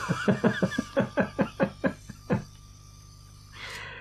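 A man laughing: a run of about a dozen quick "ha" pulses over two and a half seconds, fading out, then a short soft hiss near the end.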